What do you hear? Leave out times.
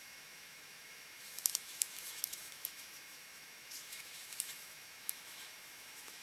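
Metal knitting needles clicking against each other as stitches are worked.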